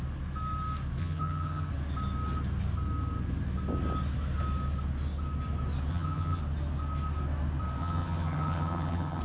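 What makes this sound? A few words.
backup alarm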